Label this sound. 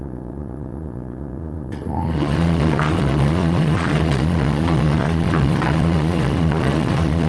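tumble dryer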